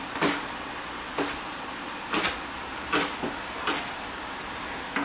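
Chef's knife chopping scallions on a plastic cutting board: single, unhurried chops about once a second.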